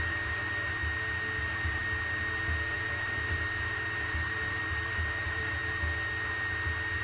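Steady background hiss and hum with a thin, constant high whine, broken only by a few faint clicks.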